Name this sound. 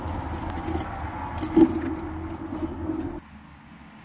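chipmunk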